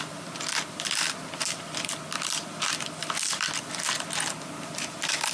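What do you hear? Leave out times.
Plastic buttons rattling and clicking against each other and the glass inside a small glass jar as it is turned and tilted in the hands, a close, dense run of irregular sharp clicks.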